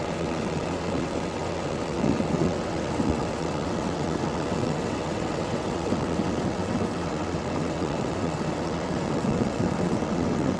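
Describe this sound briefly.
Strong wind buffeting the microphone of a moving vehicle, over the steady running of its engine and tyres on the road.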